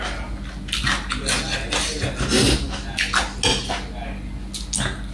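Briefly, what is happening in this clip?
A person biting and chewing a mouthful of spicy cucumber salad with octopus: a string of short crunches and wet mouth clicks.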